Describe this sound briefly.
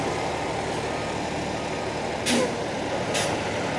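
International WorkStar's diesel engine running steadily.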